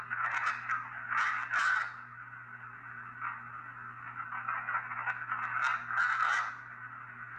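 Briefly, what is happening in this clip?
Spirit box sweeping radio bands.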